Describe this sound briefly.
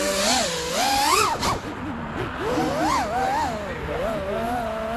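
FPV quadcopter's brushless motors and propellers whining, the pitch surging up and down with the throttle.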